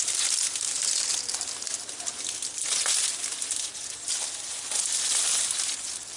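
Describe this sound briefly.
Stiff pineapple leaves rustling and crackling as they are brushed and pushed aside while pineapples are picked, with a few sharp snaps along the way.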